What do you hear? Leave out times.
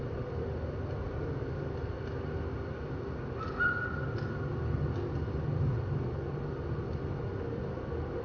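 Steady low rumble and hum of the exhibition hall's ambient sound.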